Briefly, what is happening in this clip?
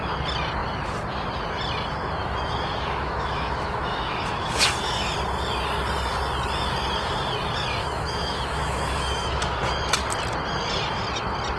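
A dense, unbroken chorus of many overlapping animal calls, crow-like and harsh.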